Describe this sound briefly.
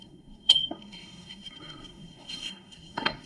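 Carving knife cutting small wedges from a wooden figure: a few sharp clicks as the blade snaps through the wood.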